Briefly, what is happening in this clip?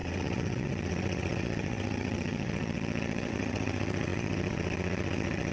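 2009 Kawasaki Vulcan 900 Custom's V-twin running at idle through custom heat-wrapped exhaust, with a custom air intake and K&N filter.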